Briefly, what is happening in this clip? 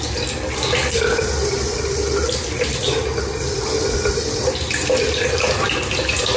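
Water running steadily from a tap into a sink, with a few light knocks and clicks.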